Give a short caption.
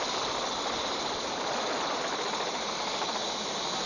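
Helicopter running.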